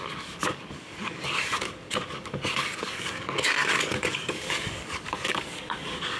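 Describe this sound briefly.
A page of a paper picture book being turned by hand: soft paper rustling and small clicks.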